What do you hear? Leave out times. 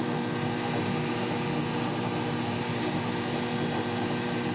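A powder-coating booth's extraction fan running: a steady motor hum with several held tones under an airy rush.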